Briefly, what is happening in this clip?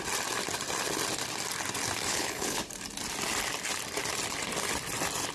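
Brown honeycomb kraft packing paper and tissue paper being handled, pulled apart and crumpled by hand: a steady papery crinkling and rustling.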